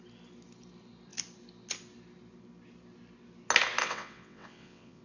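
Small hand-held lighter being flicked to light a cigarette: two light clicks, then a louder cluster of clicks about four seconds in, over a steady low hum.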